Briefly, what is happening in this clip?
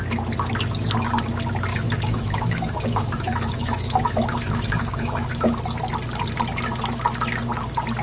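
Small tabletop fountain running: thin water jets falling into its basin in a continuous trickle and patter of drops, over a steady low hum.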